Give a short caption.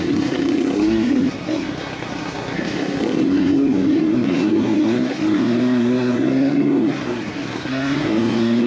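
Dirt bike engine heard from on board while racing, its pitch rising and falling continually as the rider works the throttle through the gears, with several brief drops in revs.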